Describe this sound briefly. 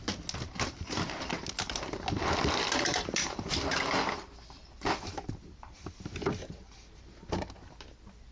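Close handling noise at the microphone: rubbing and scraping with many sharp clicks and knocks.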